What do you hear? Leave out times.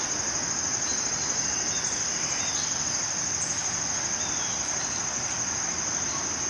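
Steady high-pitched insect chorus, one unbroken shrill tone, over a low outdoor hiss.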